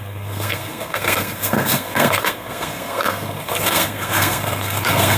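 Small cardboard cosmetic boxes and their packaging being handled and turned over in the hands: irregular light crinkles, taps and rustles, beginning about a second in.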